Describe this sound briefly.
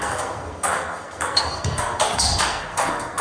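Table tennis rallies: the ball clicking off bats and tables in quick runs of sharp ticks, from more than one table at once, with short pauses between points.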